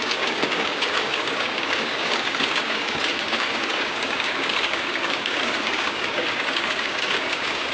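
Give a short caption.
Model trains running on the layout track: a steady dense rattle of small wheels clicking over rail joints and points.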